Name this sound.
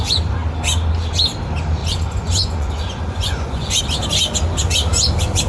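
house finch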